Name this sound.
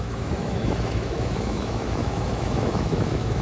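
air conditioner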